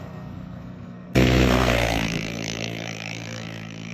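An off-road race vehicle's engine at high revs passing close by. It comes in loud about a second in, its pitch drops as it goes past, and it settles into a steadier engine note that slowly fades.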